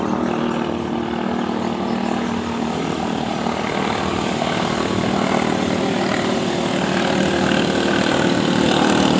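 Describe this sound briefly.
Racing ketinting (longtail boat) engine running flat out at a steady high speed, growing steadily louder as the boat speeds closer across the water.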